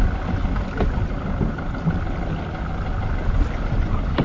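Steady rush of wind and choppy water around a small boat at sea, with a sharp click at the start and a couple of light knocks near the end.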